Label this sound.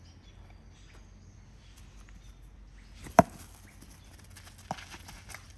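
knocks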